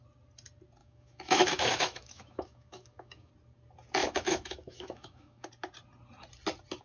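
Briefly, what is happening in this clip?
A small hand-saw blade with its handle broken off, rasping through a thin fishing rod tip in short bursts of strokes with pauses between.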